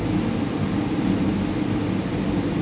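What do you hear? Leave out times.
Steady hum of kitchen ventilation.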